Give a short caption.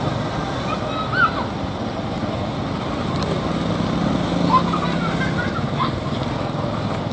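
Diesel locomotive hauling a train of tank wagons, its engine running with a steady low drone as it rolls slowly past.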